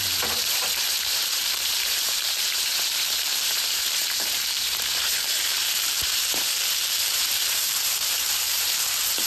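Marinated raw pork slices sizzling in hot oil in a wok, a steady frying hiss. A metal spatula scrapes and taps the wok now and then as the meat is stirred.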